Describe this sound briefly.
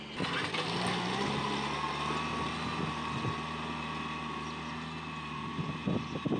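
Farm tractor's diesel engine running steadily as it pulls a disc plough through turf.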